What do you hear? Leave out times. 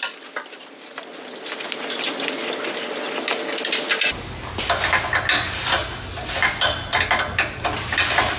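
Cordless ratchet running in short bursts, tightening exhaust pipe bolts.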